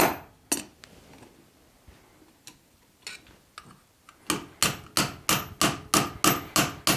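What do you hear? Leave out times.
Hand hammer striking a steel drift and hot iron on the anvil, driving the drift through a quarter-inch eye.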